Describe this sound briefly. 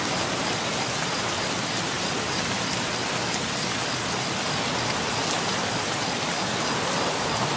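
Steady, even rain-like hiss with no distinct events, and a faint high steady tone beneath it.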